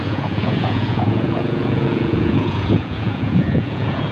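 A loud, steady, low rumble of street noise.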